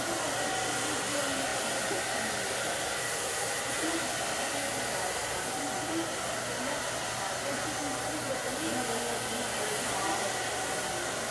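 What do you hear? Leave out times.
Handheld hair dryer running steadily on high, a constant rushing blow of air with a thin steady motor whine, as it dries wet hair.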